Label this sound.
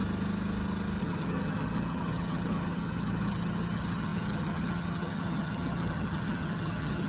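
mud motor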